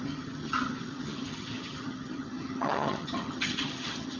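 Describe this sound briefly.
Light clinks and rustles of a round steel tin being handled.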